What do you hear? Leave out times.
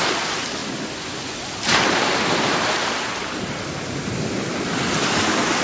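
Ocean surf washing onto the beach.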